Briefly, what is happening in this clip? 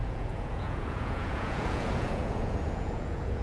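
Steady low rumble of wind and road noise at a camera mounted on the outside of a moving truck.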